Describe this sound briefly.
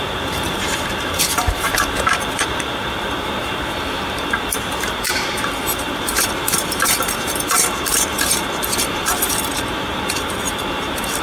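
Scattered light clicks and metallic taps of pliers working at the thin aluminium top of a drink can.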